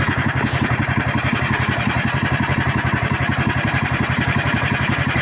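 Tracked motor pusher's small engine idling steadily, with about eight even pulses a second.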